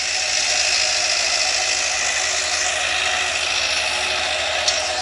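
Arjun Novo 655 tractor working a super seeder through paddy stubble: a steady mechanical whir of the engine and the seeder's rotor, with one short click about four and a half seconds in.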